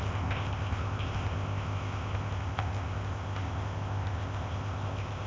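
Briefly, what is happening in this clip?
Steady low rumbling drone over a constant outdoor background hiss, unchanging throughout.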